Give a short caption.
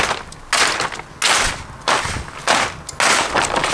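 Thin plastic parts bag crackling as it is handled.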